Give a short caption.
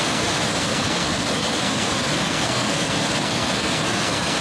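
Turbulent white water rushing and churning at a dam: a steady, unbroken rush of flowing water.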